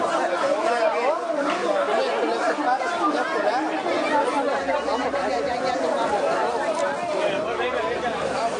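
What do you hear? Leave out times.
Chatter of several voices talking over one another, with no single voice standing out.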